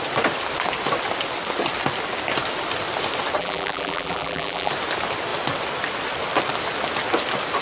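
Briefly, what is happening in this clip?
Gentle rain falling steadily: a constant hiss scattered with many separate drops landing as short sharp ticks, a few louder than the rest.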